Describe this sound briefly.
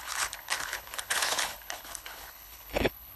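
Paper and cardboard rustling and crinkling as a small cardboard box with paper filling is folded shut.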